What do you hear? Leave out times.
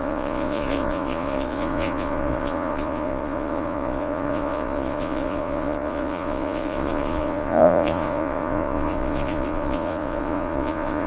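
RadRover fat-tire e-bike riding along a paved trail: a steady whine from its drive and tyres that rises slowly in pitch, over a low rumble.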